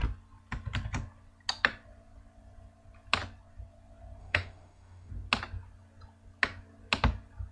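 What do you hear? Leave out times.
Irregular clicks of a computer mouse and keyboard, some coming in quick clusters, over a faint steady electrical hum.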